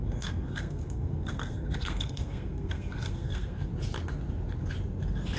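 Thin paperboard packaging handled in the hands: irregular light scrapes, rubs and small ticks as a folded earbud sleeve is turned and slid open.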